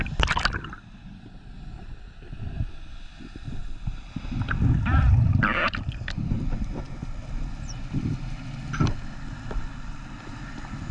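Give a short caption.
Muffled underwater water noise heard through a diving camera: a low, steady sloshing and gurgling, with a few sharp knocks.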